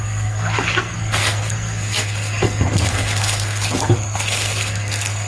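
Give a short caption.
Scattered knocks and clatter of bowls, food and wooden cupboard parts being handled, with rustling of plastic bags. Under it runs a steady high insect drone with small breaks, and a low steady hum.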